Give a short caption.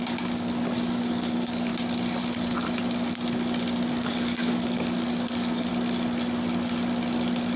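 Overloaded Dell Optiplex 780 power supply giving a steady electrical buzz over a hiss, with scattered crackles, as it smokes and fails.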